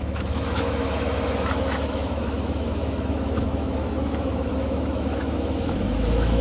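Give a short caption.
Truck engines idling steadily.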